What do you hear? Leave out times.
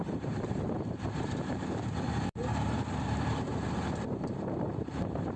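A moving auto-rickshaw heard from inside the cabin: a steady, loud drone of engine, tyre and wind noise through the open sides.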